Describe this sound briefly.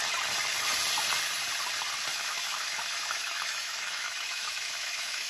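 Chicken leg quarter sizzling as it shallow-fries in hot oil, turned with tongs.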